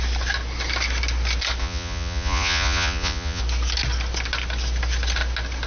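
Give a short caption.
Irregular light clicks and taps of hard plastic parts on a 1978 Kenner X-wing fighter toy as they are handled and fitted together, over a steady low hum.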